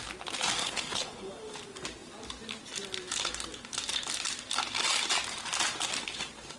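Trading-card pack wrappers being torn open and crinkled by hand, in quick irregular crackles that come in clusters.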